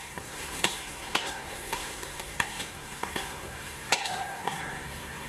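Spoon stirring and scraping a frying masala of onions, peas and spice powders in a metal pan, with a steady sizzle underneath. Several sharper clinks of the spoon against the pan ring briefly; the loudest comes about four seconds in.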